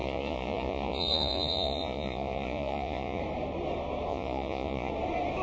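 Football ground ambience: a steady wash of crowd noise with faint distant voices calling.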